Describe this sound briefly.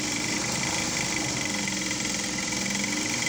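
Industrial Singer sewing machine running steadily at speed, its needle making a rapid even clatter over the motor's hum as it stitches a gathered fabric ruffle strip.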